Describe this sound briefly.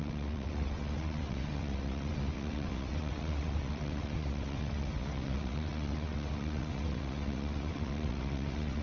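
Light high-wing airplane's piston engine and propeller running at a steady drone, heard from inside the cabin, with a constant hiss of rushing air.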